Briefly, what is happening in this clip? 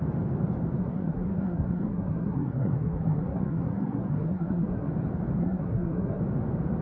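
Steady cabin noise of a jet airliner in flight at cruise height, heard from inside the cabin: an even, deep rush of engine and airflow noise that does not change.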